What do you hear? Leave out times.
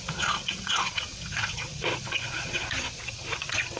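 Close-up mouth sounds of a person eating spicy Yippee instant noodles.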